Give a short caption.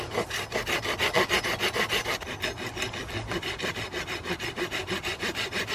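Folding saw cutting a notch into a green wooden pole.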